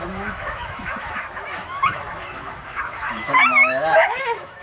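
Hunting dogs yelping in short, high-pitched cries that bend up and down. The yelps grow louder and come thickest between about three and a half and four and a half seconds in.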